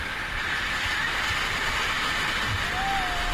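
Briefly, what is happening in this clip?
Steady rush of river water, with wind gusting on the microphone.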